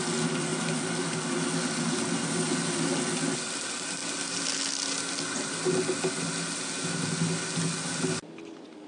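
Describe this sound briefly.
Seasoned venison backstrap slices sizzling steadily as they pan-fry in a small camp frying pan over a canister gas stove, with a few taps and scrapes of a wooden spatula stirring them.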